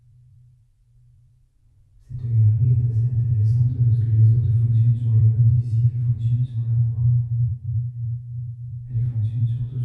Vielsalm, Belgique - Reverb in a mine tunnel
/!\ Be careful, extra loud sound /!\ Into an underground mine, I discovered a round tunnel. This one has an evocative reverb. When talking into the tunnel, it produces loud reverb on the walls and the ceiling. I'm talking and saying uninteresting sentences, it's only in aim to produce the curious sound. It's very near to be impossible to understand what I say, the sound is distorted, the low-pitched frequencies are reinforced.
6 October, 08:30